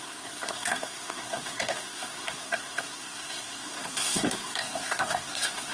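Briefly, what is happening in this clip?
Irregular small clicks and taps of control wires being handled and pushed into place at the terminal blocks of a CNC controller board, over a faint steady hum.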